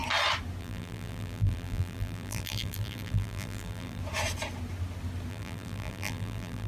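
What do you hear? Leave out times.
Irregular small clicks, taps and scrapes of an Apple Watch and its straps being handled as the silicone band is slid out and a Milanese mesh band fitted.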